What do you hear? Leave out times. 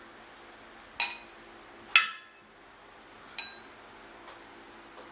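Glass stemware (wine and champagne glasses) being set down on a glass tabletop: four sharp clinks with a brief glassy ring.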